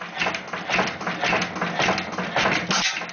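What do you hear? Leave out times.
A Triumph 4½ hp hot-bulb stationary oil engine running steadily, giving a fast, even mechanical clatter.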